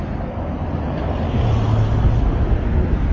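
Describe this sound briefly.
City street traffic.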